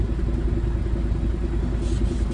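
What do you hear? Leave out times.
Diesel engine of a 1992 Neoplan N4010NF city bus idling steadily with a deep rumble, heard from inside the cabin.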